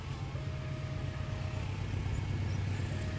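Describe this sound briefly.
CC 206 diesel locomotive's engine running as it hauls a long passenger train toward the listener.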